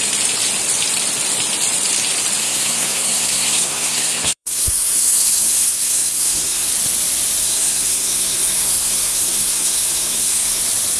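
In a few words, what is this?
rain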